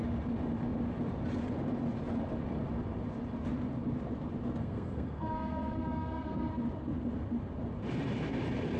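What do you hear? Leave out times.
Passenger train running, heard from an open coach door: a steady rumble of wheels on the track and rushing air.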